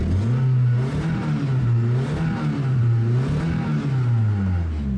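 Four-cylinder pickup truck engine, heard from inside the cab, revved up and down several times in a row. The number-four ignition coil pack has just been replaced after misfiring, and the engine is now firing on all four cylinders.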